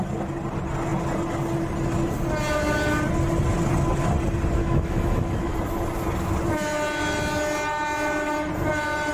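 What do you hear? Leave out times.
Diesel locomotive horn sounding six blasts over the steady running noise and wheel clickety-clack of the passenger coach, heard from an open coach window.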